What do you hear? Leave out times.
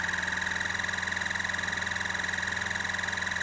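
CS Medica AquaPulsar OS1 oral irrigator's pump running steadily, a loud, even mechanical drone with a steady whine above it.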